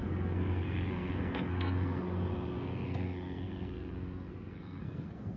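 Cessna L-19 Bird Dog's six-cylinder Continental O-470 engine and propeller running at low taxi power, a steady low drone that eases off somewhat near the end.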